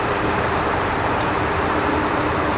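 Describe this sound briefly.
Nissan 240SX's engine idling steadily, heard at the exhaust as an even low rumble.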